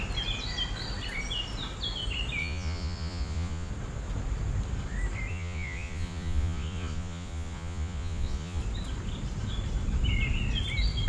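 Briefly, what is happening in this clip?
Small birds twittering in repeated bursts of quick, high chirps over a steady low rumble.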